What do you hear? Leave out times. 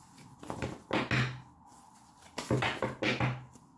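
A deck of tarot cards being shuffled by hand: short shuffling noises in clusters of three or four with brief pauses between them, over a faint steady hum.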